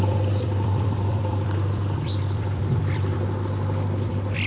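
Diesel tractor engine running steadily in a low, even hum, with a few faint high chirps over it about two and a half seconds in and again near the end.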